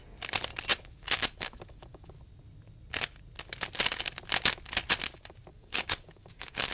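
A plastic 3x3 Rubik's Cube having its layers turned quickly by hand: rapid clicks and clacks in irregular clusters, with a pause of about a second early on.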